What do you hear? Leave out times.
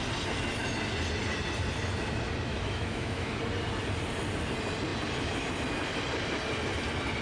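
Double-stack intermodal container cars of a freight train rolling past at steady speed: steel wheels clattering over the rail joints.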